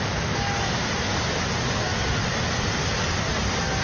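Flash flood of muddy water rushing down a steep channel: a loud, steady, unbroken rush of water.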